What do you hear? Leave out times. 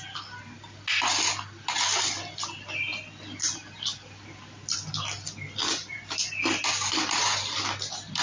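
Close-up eating sounds: a plastic spoon clicking and scraping as it breaks into a yogurt-covered samosa chaat, with wet squishing and mouth sounds of chewing.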